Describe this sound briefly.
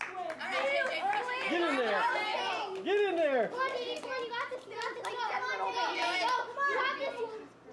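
Several children's voices talking and calling out over one another, overlapping so that no words can be made out.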